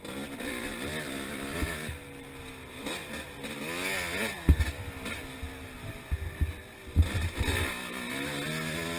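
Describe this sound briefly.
Yamaha YZ250 single-cylinder two-stroke dirt bike engine, revving hard and easing off again and again, its pitch rising and falling as the rider works the throttle through the trail. There are occasional sharp knocks from the bike over rough ground.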